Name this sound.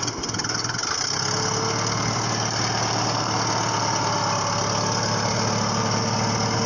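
tractor engine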